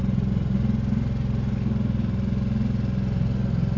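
Small outboard motor on an inflatable dinghy running steadily, close by, with an even low pulsing throb.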